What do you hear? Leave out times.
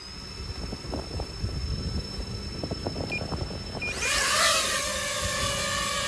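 DJI FPV drone starting up: a faint high whine and two short beeps.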